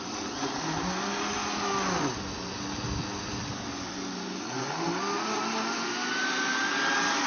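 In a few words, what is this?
blender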